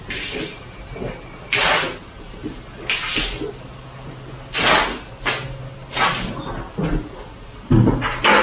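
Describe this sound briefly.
Long-handled scrub brush scrubbing wet stamped concrete to rinse off liquid release residue.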